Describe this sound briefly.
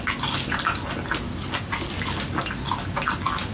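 Close-miked eating sounds of fried rice eaten by hand: wet chewing and a quick string of short mouth clicks and smacks, with fingers squishing through the rice.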